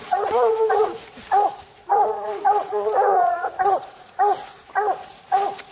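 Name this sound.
dog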